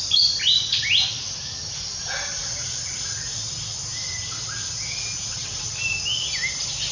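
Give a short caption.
Outdoor ambience of insects trilling steadily.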